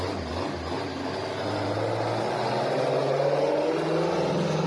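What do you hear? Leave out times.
Detroit Diesel V16 two-stroke diesel engine being revved several times.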